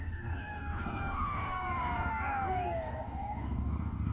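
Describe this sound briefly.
An oncoming ambulance's siren sweeps up and down.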